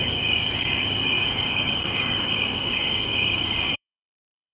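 Crickets chirping on a warm night, an even train of short high chirps at about four a second over a steady high insect drone. The sound cuts off abruptly about four seconds in.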